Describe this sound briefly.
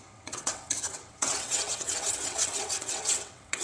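A spatula scraping and stirring thick chhana paste around a metal kadai in repeated strokes, with clicks where it knocks the pan.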